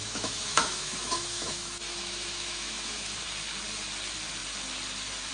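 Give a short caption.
Steel ladle scraping and clinking in a metal kadai as onions fry in oil.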